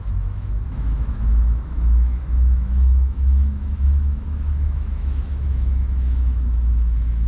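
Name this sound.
wind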